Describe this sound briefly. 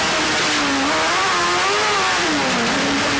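Race car engine running hard at high revs, heard loud from inside the cockpit.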